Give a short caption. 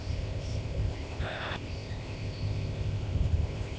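Freight train of autorack cars rolling past close by: the steady low rumble of wheels on rail.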